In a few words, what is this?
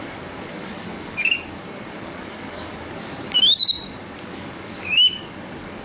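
monkey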